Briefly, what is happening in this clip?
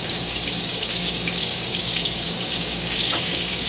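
Veal cutlets frying in a skillet on a gas burner: a steady sizzle with a few scattered pops. A steady low hum runs underneath.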